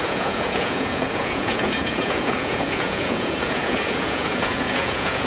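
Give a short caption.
A train made up of a Class 33 diesel locomotive and a Bulleid Pacific steam locomotive running past, its wheels clattering over the rails.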